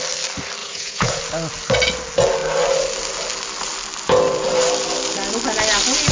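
Sugared flatbread sizzling in butter on a hot metal pan over a wood fire, with several sharp metal knocks, each leaving the pan ringing briefly.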